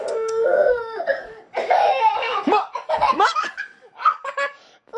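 Toddler laughing hard in repeated breathy bursts, ending in a high squeal that rises sharply in pitch.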